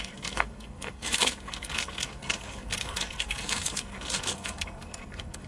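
Thin clear plastic bag of mini carrots crinkling and crackling as it is handled and pulled at with the fingers: irregular crackles, thinning out near the end.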